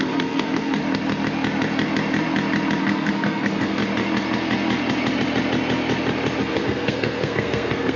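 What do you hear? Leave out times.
A Suzuki Hustler 250's two-stroke single-cylinder engine running.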